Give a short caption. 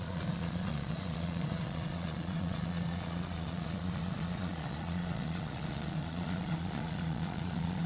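Kubota rice combine harvesters' diesel engines running steadily.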